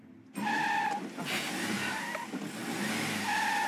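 A manual-transmission car's engine revs hard as the car is pulled away clumsily by an inexperienced stick-shift driver. The tyres squeal twice, about a second in and again near the end.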